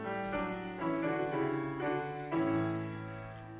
alljährliches klavier vorspiel der Klavierschüler in der schulaula.hier: die weihnachtslieder auswahl
soundmap nrw - weihnachts special - der ganz normale wahnsinn
social ambiences/ listen to the people - in & outdoor nearfield recordings
waldorfschule, aula